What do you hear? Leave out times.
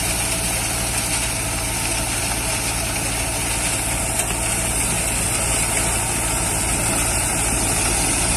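Swaraj 724 XM Orchard tractor's two-cylinder diesel engine running at a steady speed, driving a belt-driven multicrop thresher whose spinning drum and blower add a steady whirring hum.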